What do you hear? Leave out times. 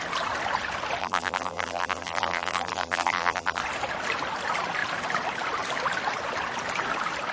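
Shallow, rocky forest stream babbling and splashing over stones.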